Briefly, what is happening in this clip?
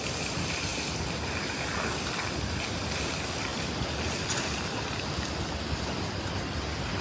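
Water pouring from a plastic watering can onto dry soil, a steady light trickling and splashing.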